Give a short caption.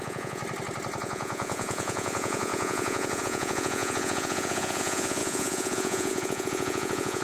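Homemade tractor's 5 hp single-cylinder diesel engine running steadily with a rapid, regular firing beat as the tractor drives and works a tine cultivator.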